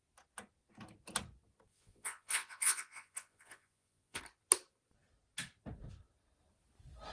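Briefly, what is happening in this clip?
A series of sharp clicks and knocks from small metal parts being handled and fitted, irregular and unevenly spaced.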